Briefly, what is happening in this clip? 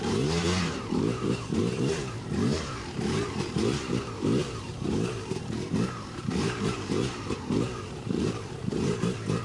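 Dirt bike engine revving in quick repeated blips.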